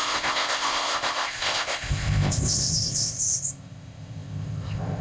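Nissan 180SX engine being cranked on the starter for about two seconds, then catching, rising briefly and settling into a steady idle, with a brief high-pitched noise just after it fires. This is the first start after the fuel tank was refitted and the fuel pump primed.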